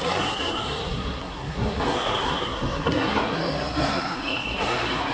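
Squash rally: the ball cracking off racquets and the court walls about once a second, with short high squeaks of court shoes on the wooden floor between the hits.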